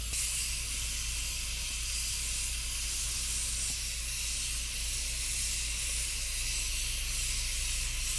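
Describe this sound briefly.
Afghan kazan aluminium pressure cooker on a wood fire letting steam out through its valve.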